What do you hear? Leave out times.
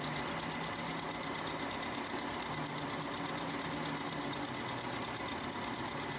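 Milling machine cutter taking a heavy roughing cut in Ampco 18 wear bronze: a steady cutting noise with a rapid, even pulsing.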